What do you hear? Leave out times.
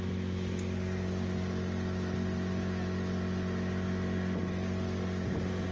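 Outboard motor of a small aluminium boat running at a steady cruising speed: a constant engine drone over the rush of water spray and wind.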